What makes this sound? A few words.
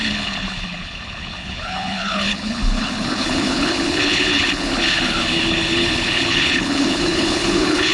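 wind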